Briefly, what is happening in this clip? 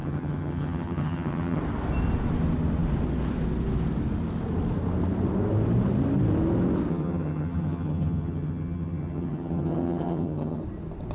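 Tuned Audi RS6 C7 twin-turbo V8s with aftermarket exhausts accelerating and revving as they pass, the engine note rising and falling loudly.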